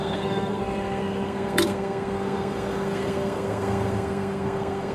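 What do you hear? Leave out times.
Steady mechanical hum over street noise.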